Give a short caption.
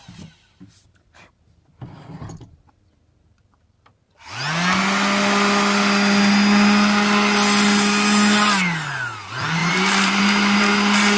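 Electric orbital sheet sander running with a steady hum as its pad sands a wooden door.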